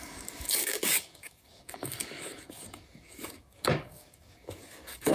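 A roll of green tape being handled and a strip pulled off and pressed along the edge of a cedar board, with a few short, sharp crackles and taps, the loudest about three and a half seconds in.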